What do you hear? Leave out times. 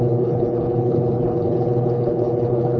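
Steady hum of several constant low-to-mid tones, with scattered bursts of quick, high chips from hummingbirds squabbling at the feeder.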